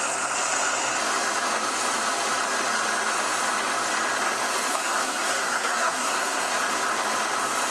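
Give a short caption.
A table saw runs steadily with a high, held whine as it cuts a small hardwood piece in a jig.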